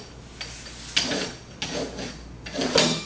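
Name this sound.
rolling pin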